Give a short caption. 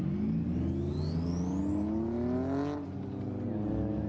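A Chevrolet Corvette's V8 revving up and down again and again as the car drifts, its tyres squealing and smoking, in loud repeated throttle stabs.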